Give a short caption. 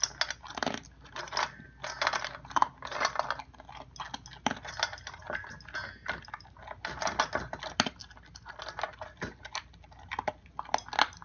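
A corgi crunching dry kibble and nosing it around a stainless steel bowl, with a constant run of clicks and clinks against the metal.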